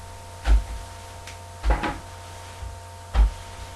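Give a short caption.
Broom sweeping a kitchen floor.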